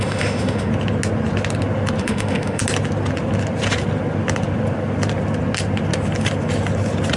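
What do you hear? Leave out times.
Paper and card handling: a hardcover photobook's pages being turned and photo sheets and photocards shuffled.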